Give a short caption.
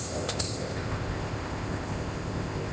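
Hand wire strippers clicking a few times as they strip insulation off a thin yellow solenoid lead, over a steady background noise.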